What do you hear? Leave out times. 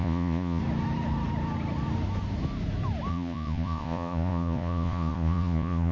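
Police car siren in a fast yelp, over car engines running hard, their note climbing slowly and dropping back several times.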